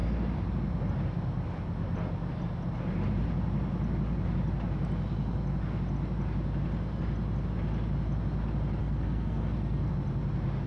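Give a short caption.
Transporter bridge gondola in motion, its drive machinery and running gear giving a steady low mechanical hum with a rumble beneath.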